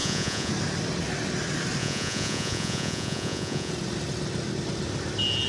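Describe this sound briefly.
Town road traffic heard while riding among motorcycles and scooters: a steady rumble of two-wheeler engines with road and wind noise.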